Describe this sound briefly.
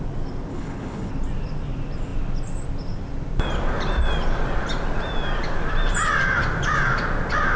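Crows cawing again and again in the woods, with small birds chirping faintly in between.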